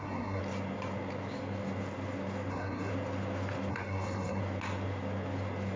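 Hands pressing and patting a stuffed ball of paratha dough flat on a wooden board, with a few small clicks and one sharp click about four and a half seconds in, over a steady low hum.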